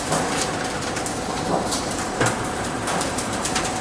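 Ridge cap roll forming machine running, with metal strip feeding through its roller stations: a steady running noise with scattered light clicks.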